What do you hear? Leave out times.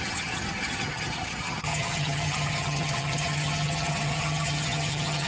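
Water pouring from a plastic spout into the filler hole of a metal stove's water reservoir.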